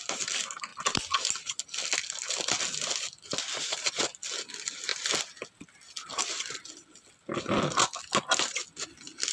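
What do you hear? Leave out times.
Plastic bubble-wrap mailer being handled, cut with scissors and pulled open: irregular crinkling, crackling and tearing of plastic, with sharp clicks and short pauses between bursts.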